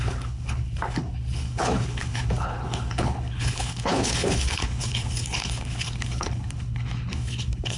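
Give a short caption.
Handling and opening a cardboard trading-card blaster box and its foil-wrapped packs.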